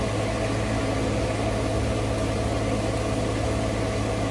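Steady low hum with a hiss over it, unchanging throughout.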